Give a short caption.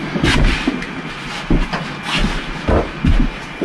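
Irregular soft knocks, taps and scrapes of a painting tool mixing oil paint on a palette and dabbing it onto a canvas.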